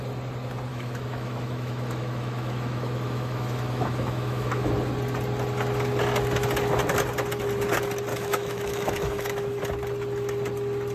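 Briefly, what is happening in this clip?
Hydraulic car crusher at work: a steady engine hum and a hydraulic whine that comes and goes, while the crushing plate presses down on stacked car bodies and the metal cracks and crunches.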